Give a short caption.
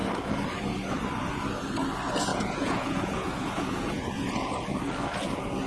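The small gas engine of a towable mini backhoe runs steadily, driving the hydraulics while the boom and bucket dig in wet mud and rock.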